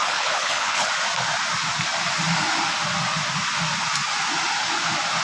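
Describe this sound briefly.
Steady, even hiss of background noise, with a few faint clicks.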